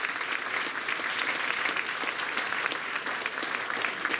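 Audience applauding, many hands clapping steadily after a concert band piece ends.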